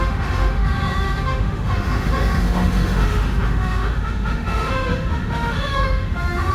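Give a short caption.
A tour bus's multi-tone 'telolet' horn playing a tune of changing notes, over the low rumble of traffic heard from inside a following car.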